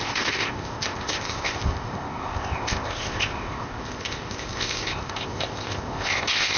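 Vintage Raleigh Courier bicycle being handled and turned upside down: scattered clanks and rattles from the frame, rear carrier and fittings, with a sharp knock about half a second in and a cluster of rattling near the end as it is set down on its saddle and handlebars.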